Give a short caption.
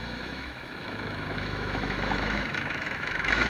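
2K12 Kub tracked missile launcher driving past, its engine running steadily and getting louder as it comes close.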